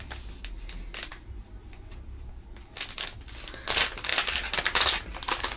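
Plastic candy bag crinkling and crackling as it is handled and opened by hand, in a run of sharp crackles that gets louder and denser about four seconds in.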